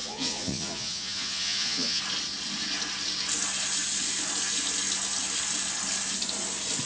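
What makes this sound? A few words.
water tap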